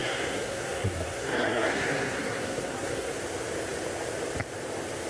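Steady hiss of background noise in the recording, with a couple of soft, brief sounds early on and a single sharp click about three-quarters of the way through.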